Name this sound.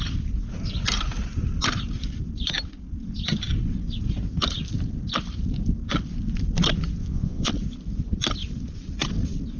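chopping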